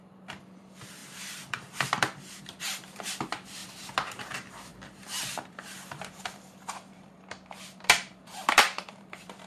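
Plastic bottom cover of a Toshiba Chromebook 2 clicking into place as hands press around its edges, the clips snapping shut one after another. The sharp, irregular clicks start about a second in, mixed with some rubbing of hands on the case, and the loudest snaps come near the end.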